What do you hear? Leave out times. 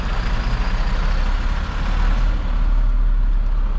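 Mercedes-Benz Atego 1024 truck's four-cylinder diesel engine running as the truck drives, heard from inside the cab, its note rising and falling with speed.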